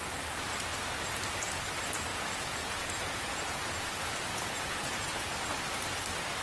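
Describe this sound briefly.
Steady rain falling, a dense even hiss.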